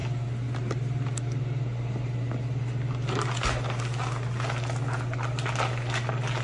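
Plastic bag and pouch of two-part expanding post foam crinkling and rustling as they are handled and pressed down onto plastic sheeting, with a sharper crackle about three and a half seconds in. A steady low hum runs underneath.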